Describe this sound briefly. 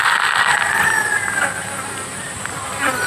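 A flying insect buzzing close past the microphone.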